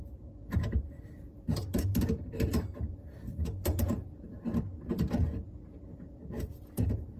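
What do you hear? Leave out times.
Irregular clicks, knocks and clatter of metal plumbing being handled under a sink: chrome angle-stop shut-off valves being turned off and a braided supply hose being loosened from one with a tool.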